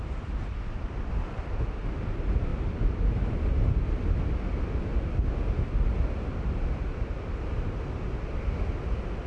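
Strong wind of about 25 knots buffeting the microphone in a steady low rush, with breaking surf behind it.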